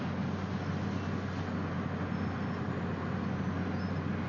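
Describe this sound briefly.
Wirtgen W 250 large cold milling machine running, its diesel engine giving a steady low drone under a dense mechanical noise, with faint high squeaks coming and going.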